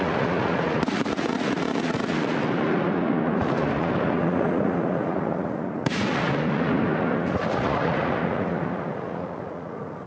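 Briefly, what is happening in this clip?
Aerial fireworks shells bursting in quick succession, sharp bangs over a dense, continuous rumble of bursts and echoes.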